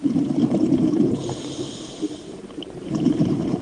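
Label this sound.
diver breathing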